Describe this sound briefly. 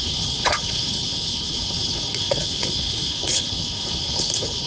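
A handful of sharp clicks and knocks from a socket ratchet and hands working on the plastic fan-blade hub of an air-conditioner outdoor unit.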